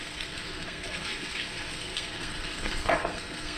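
Shishito peppers sizzling in avocado oil in a very hot pan as they blister, a steady hiss. One sharp knock about three seconds in.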